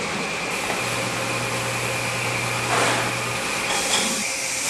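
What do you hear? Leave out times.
Factory machinery running with a steady drone and a high whine.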